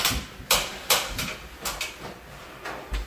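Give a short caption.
Handling sounds of self-adhesive wallpaper being pressed and smoothed onto a ceiling: paper rustling.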